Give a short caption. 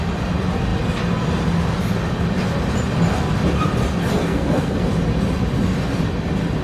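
A freight train of covered hopper cars rolling past: steel wheels running on the rails in a steady, continuous rumble.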